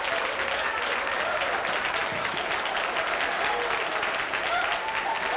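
Audience applauding steadily, with a few voices mixed in.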